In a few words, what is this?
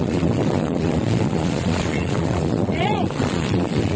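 wind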